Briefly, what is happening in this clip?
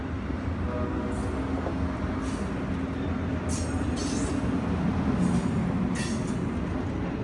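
Amtrak Silver Meteor stainless-steel passenger cars rolling past close by, with a steady rumble of steel wheels on the rails.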